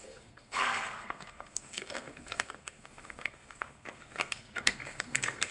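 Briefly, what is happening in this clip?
A plastic flour bag crinkling and rustling as it is cut open with scissors and tipped to empty flour into a stainless steel bowl.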